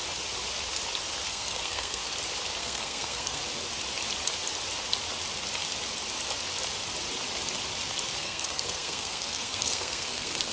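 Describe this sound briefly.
Steady rain falling, an even hiss with many small drops ticking here and there.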